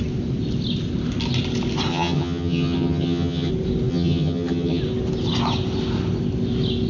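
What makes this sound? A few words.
bird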